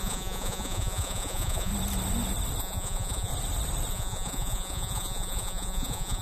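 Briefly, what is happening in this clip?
Crickets trilling steadily on an autumn night, a set of high, unbroken tones over a low, steady rumble.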